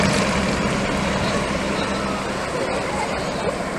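Steady motor drone with a constant low hum, easing slightly in level over the first couple of seconds.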